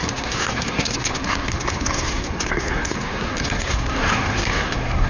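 Light metallic clinks and quick clicks, irregular and scattered, from a lure's treble hooks jingling as a small foul-hooked perch is taken off the hooks.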